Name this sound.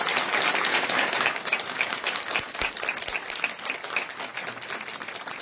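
audience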